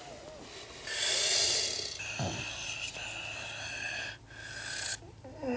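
A person breathing hard through the nose, with a sharp rushing breath about a second in, the loudest moment: the breath of someone in pain while a wound is stitched.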